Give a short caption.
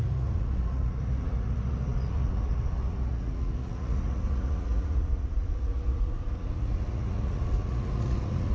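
Truck engine running under way, its low note dropping and rising again as the revs change.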